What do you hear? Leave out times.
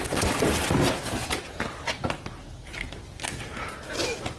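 Plastic packaging crinkling and rustling by hand as a hair extension is pulled from its sleeve.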